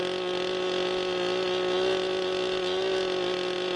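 Chainsaw running at steady high speed, its bar cutting into a log.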